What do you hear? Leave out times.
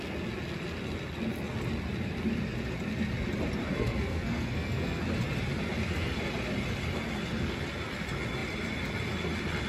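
Steady rumble of a water-powered funicular car running on its rails.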